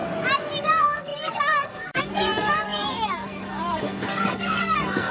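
Excited children's voices, high-pitched and sweeping up and down, with squeals. After a break about one and a half seconds in, a steady low hum runs underneath them.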